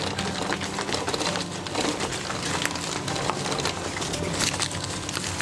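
Dry leaves and twigs crackling and snapping as they are crushed on a dirt path, a dense, irregular run of small crackles.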